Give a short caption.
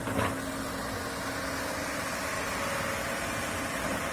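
Komatsu tracked excavator's diesel engine running steadily as the machine digs and moves soil.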